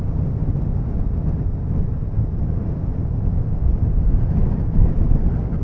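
Wind buffeting the microphone in gusts over the running of a 2014 Honda Valkyrie's flat-six engine while cruising.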